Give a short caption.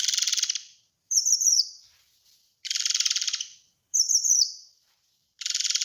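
Kinoi songbird singing.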